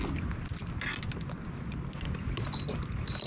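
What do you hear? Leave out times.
Scattered metallic clinks and rattles of fishing tackle: a multi-arm umbrella rig's wires and jig heads knocking together as it swings from the rod.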